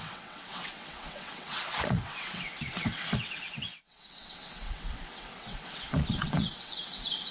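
Small songbirds chirping in quick high series, over faint outdoor background, with a few low thumps and rustles from close by.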